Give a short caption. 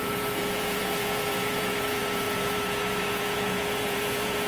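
CNC router spindle running with a steady whine as its bit cuts an aluminum composite panel, with dust-collection suction hissing through the brush dust shoe.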